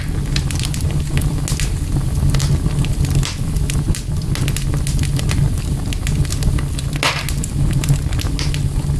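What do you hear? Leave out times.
Wood campfire burning, the logs crackling with frequent sharp pops over a steady low rumble.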